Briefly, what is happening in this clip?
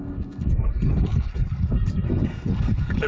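A boat's motor hums steadily.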